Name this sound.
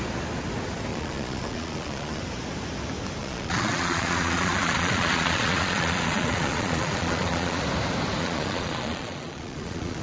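rain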